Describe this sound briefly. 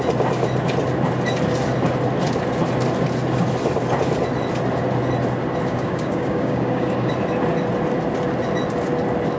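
Steady running noise inside the cabin of a JR Shikoku 2000 series diesel limited-express train: a low, even engine drone and wheels rolling on the rails, with occasional faint clicks of rail joints.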